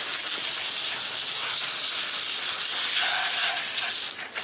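Garden hose spray nozzle jetting water onto a boiled hog skull and wet concrete, a steady loud hiss of spray rinsing the leftover meat off the bone. The spray dips briefly near the end.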